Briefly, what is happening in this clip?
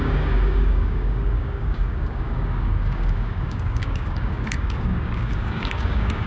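A cat crunching dry kibble, with scattered sharp crunches, over a steady low rumble.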